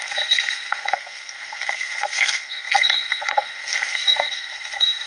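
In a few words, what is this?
footsteps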